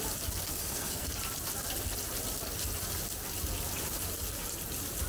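Steady rain falling, with many fine drop ticks, as on an umbrella overhead. A continuous low rumble runs underneath.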